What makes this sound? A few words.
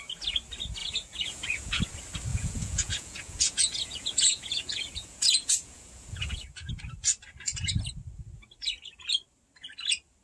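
budgerigar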